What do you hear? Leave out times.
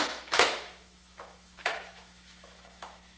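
Knocks and thumps of a skateboard being handled and stepped onto on carpet.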